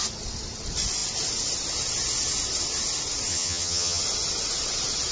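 Garden hose spray nozzle hissing steadily as water is sprayed over the engine, rinsing spilled coolant off it. The spray dips briefly under a second in, then carries on.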